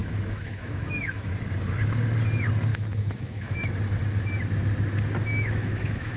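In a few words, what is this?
bird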